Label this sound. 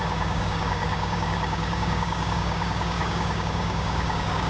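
car exhaust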